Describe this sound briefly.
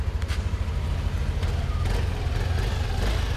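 A small engine idling close by, a loud, steady low throb, with a few light metal clicks over it.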